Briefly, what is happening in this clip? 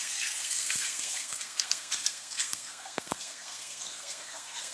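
Aquarium water running and splashing steadily.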